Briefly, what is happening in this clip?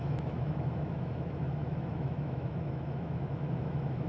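Steady drone of an airplane in flight, heard inside the cabin: engine and airflow noise, a constant low hum with an even hiss above it.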